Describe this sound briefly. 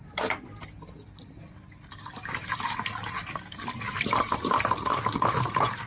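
Wooden masher working amaranth leaves and tamarind water into a wet chutney in an aluminium pot.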